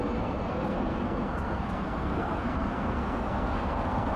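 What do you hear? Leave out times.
Airbus A220 jet on its takeoff run, its Pratt & Whitney PW1500G geared turbofans at takeoff power.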